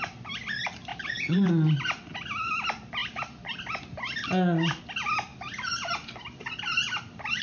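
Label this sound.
parrot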